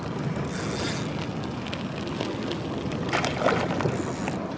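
Spinning fishing reel working while a hooked barbel is played: mechanical reel noise with two short high-pitched bursts, about a second in and again near the end, after a sharp click at the start.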